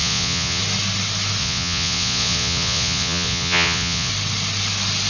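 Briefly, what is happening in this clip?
Angulas frying in olive oil in a pan, a steady sizzle as they are turned with a wooden spatula, with a low steady hum underneath.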